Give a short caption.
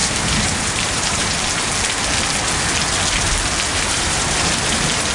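Steady rain throughout.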